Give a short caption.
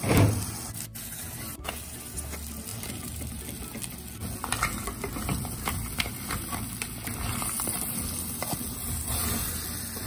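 Onion-tomato masala sizzling and bubbling in a pan, with scattered knocks and scrapes as it is stirred.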